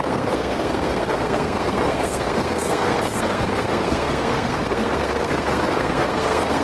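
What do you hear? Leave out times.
Motorcycle riding at highway speed: a constant rush of wind and road noise with a steady engine drone underneath.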